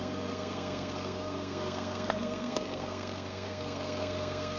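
Small outboard motor idling steadily on the boat, a low, even drone. Two faint clicks come a little over halfway through.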